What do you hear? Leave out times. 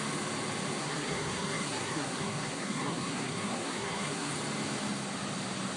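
Piper Tomahawk's Lycoming O-235 four-cylinder engine and propeller heard from inside the cockpit: a steady drone with heavy air noise.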